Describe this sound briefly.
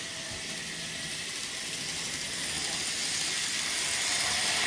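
N-gauge model trains running on the layout track: a steady hissing rush of wheels and small motors.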